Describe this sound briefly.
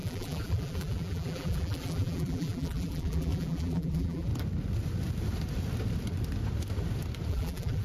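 Heavy rain pelting the windshield and roof of a moving car, heard from inside the cabin, over a steady low rumble from the car and road.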